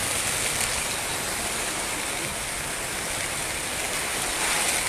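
Torrential rain pouring down, a dense and steady hiss that swells slightly about four and a half seconds in.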